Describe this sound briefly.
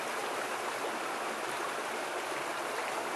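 Small rocky stream rushing and splashing over stones in a little cascade, a steady even rush of water.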